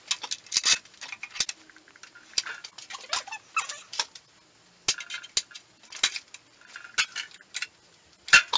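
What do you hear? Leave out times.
Irregular metallic clicks, clinks and short scrapes from the Porter-Cable PCE700 chop saw being adjusted and handled while its blade is squared up.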